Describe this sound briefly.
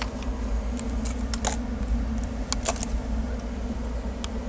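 Indian Railways passenger coach in motion: a steady low rumble of wheels on the track, with scattered light rattles and clicks from the coach.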